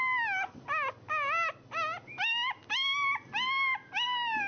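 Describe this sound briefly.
Newborn Rottweiler puppy crying.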